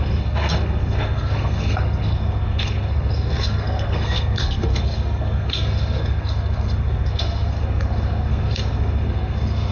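Rice and curry being mixed by hand on a steel plate: soft wet squishing and scattered light clicks against the metal, with one sharper click about five and a half seconds in, over a steady low hum.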